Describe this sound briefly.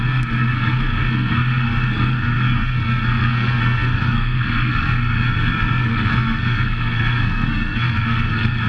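WISSOTA modified dirt-track race car's V8 engine, heard from an in-car camera, running at a steady low speed with no revving.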